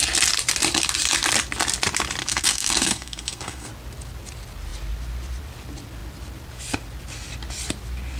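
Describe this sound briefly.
A Magic: The Gathering Kaldheim Collector Booster foil wrapper being torn open and crinkled by hand.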